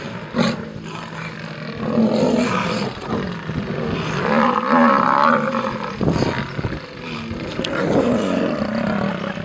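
Lionesses snarling and roaring in several loud bouts, the loudest about halfway through: threat calls at buffalo that are charging them.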